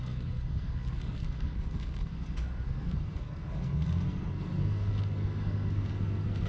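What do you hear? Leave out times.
A small passenger boat's engine running at low speed as it manoeuvres in to berth against a jetty.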